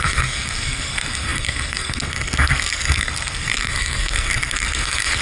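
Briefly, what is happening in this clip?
Snowboard sliding over packed snow, its edges scraping and hissing in uneven surges as it carves, with wind rumbling on the camera's microphone.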